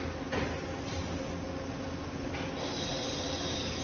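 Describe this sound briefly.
Mori Seiki MH-63 horizontal machining center running under power.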